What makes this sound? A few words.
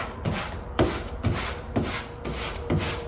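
squeegee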